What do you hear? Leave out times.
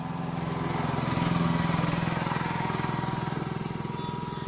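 Motor vehicles pass on a nearby road.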